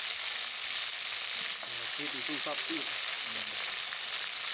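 Frogs frying in hot oil in a wok: a steady, even sizzle.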